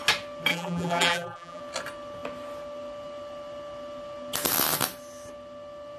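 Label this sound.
MIG welder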